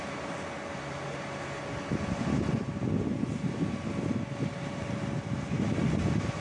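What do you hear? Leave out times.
A steady low hum with a thin, faint steady whine.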